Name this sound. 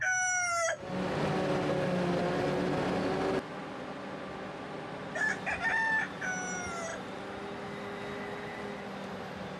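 rooster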